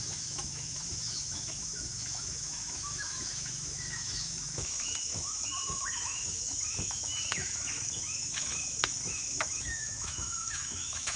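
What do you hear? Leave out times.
Outdoor forest ambience: a steady high-pitched insect drone with scattered short bird chirps throughout, over a low steady rumble and a few faint clicks.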